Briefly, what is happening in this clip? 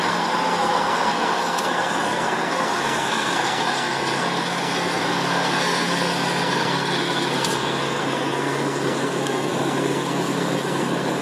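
Massey Ferguson 7360 PL Beta Paralevel combine harvester running steadily under load while harvesting, its engine hum mixed with the whir and rattle of the header and threshing machinery.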